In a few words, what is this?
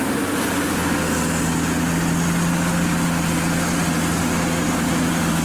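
combine harvester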